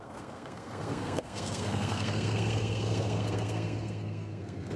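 GM 3/4-ton pickup truck driving on a gravel dirt road in four-wheel drive. Its engine drone and tyre noise swell to their loudest about halfway through, then fade as it pulls away.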